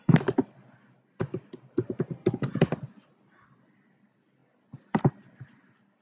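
Computer keyboard keys clicking in short irregular runs of typing, then a single sharper click about four and a half seconds in.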